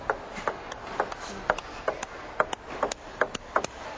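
Table tennis rally: the celluloid ball clicking sharply off the bats and the table in a quick, fairly regular rhythm of about three hits a second, over steady background noise.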